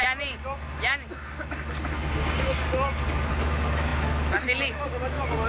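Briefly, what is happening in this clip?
A vehicle's steady low rumble under several people talking, its level dropping and rising in steps a few times.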